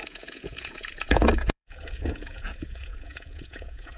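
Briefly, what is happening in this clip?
Water sloshing and splashing close to the microphone, with scattered small knocks.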